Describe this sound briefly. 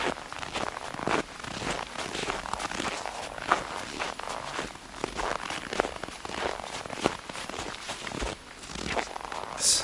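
Footsteps crunching in snow, a person walking steadily along a snowy trail, as a run of short irregular crunches.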